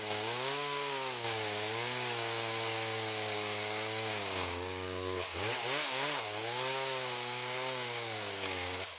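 Two-stroke chainsaw cutting through a conifer trunk at full throttle, its engine pitch sagging and recovering as the chain bites. Near the end it drops back to a low idle as the cut is finished.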